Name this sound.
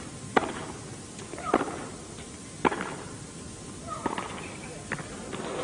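tennis ball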